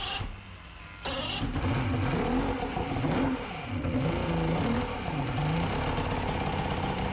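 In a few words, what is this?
outboard motor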